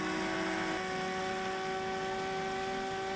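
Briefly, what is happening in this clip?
The electric motor and propeller of a Bixler 3 RC plane in flight give a steady whine with a hiss of air, heard from a camera on board.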